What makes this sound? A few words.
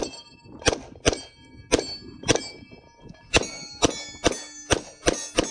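pistol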